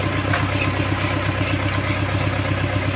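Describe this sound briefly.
A small engine idling steadily, an even low hum without revving.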